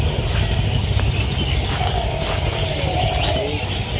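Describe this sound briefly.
Outdoor rural ambience while walking.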